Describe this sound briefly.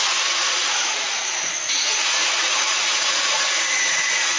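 A handheld power tool running continuously on the frame, a steady high whine over a harsh hiss.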